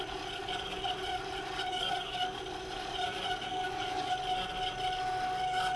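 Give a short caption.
CNC-converted Central Machinery X2 mini mill running.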